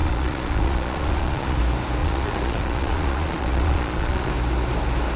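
Wind and water rushing as a catamaran moves across choppy sea, over a steady low rumble.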